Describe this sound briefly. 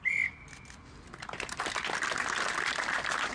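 A referee's whistle gives one short blast, ending a minute's silence.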